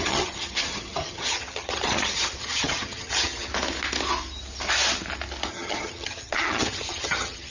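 Handling noise from a handheld camera being moved around: irregular rustling and crinkling with scattered clicks, over a faint steady low hum.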